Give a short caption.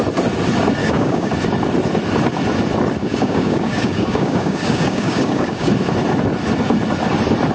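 Passenger train running on the rails while picking up speed, heard from an open coach window: a steady rush of wheel and wind noise with the clickety-clack of wheels over rail joints.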